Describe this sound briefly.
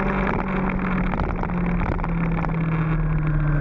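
Honda VFR800's V4 engine under way, heard from a camera on the bike's tail rack.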